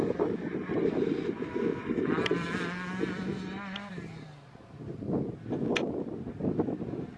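A Honda Civic hatchback rally car's four-cylinder engine working hard at high revs as it passes on a gravel stage, with rough tyre and gravel noise. The engine note falls away about four seconds in, and gusts of wind on the microphone take over.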